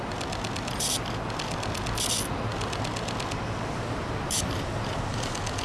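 Steam locomotive CK124, a C12-class 2-6-2 tank engine, working a passenger train: a steady rush of noise with a fast, even beat, broken three times by short, loud hisses of steam.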